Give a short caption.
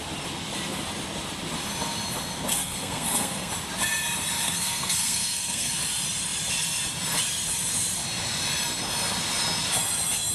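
Coal cars of a freight train rolling past: a steady rumble of steel wheels on rail, with high-pitched wheel squeal and a few sharp clanks.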